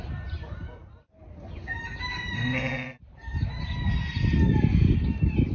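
Drawn-out farmyard animal calls in three short clips cut abruptly together, over a low rumble that is loudest in the last clip.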